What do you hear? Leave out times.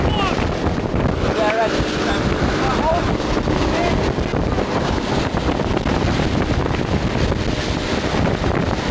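A boat's engine running fast with wind and water rushing past.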